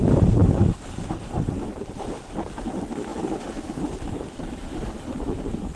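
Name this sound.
wind noise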